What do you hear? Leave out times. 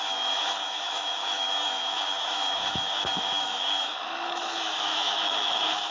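Cordless angle grinder running steadily, its disc grinding down a metal pipe fitting to make it small enough to fit a 2-inch pipe, with a steady motor whine that dips slightly now and then as the disc bites.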